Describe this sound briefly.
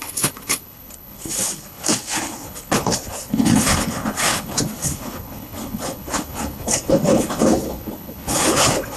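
Cardboard shipping box being opened by hand.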